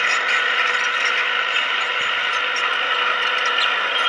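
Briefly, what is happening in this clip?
Komatsu bulldozer working: a steady mechanical whine with scattered squeaks and clicks over it.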